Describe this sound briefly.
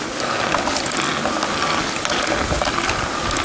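Bicycle being pedalled slowly uphill: scattered light clicks and rattles from the drivetrain and frame over a steady rustle.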